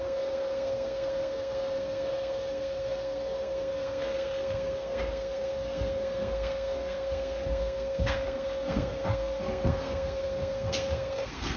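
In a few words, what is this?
tone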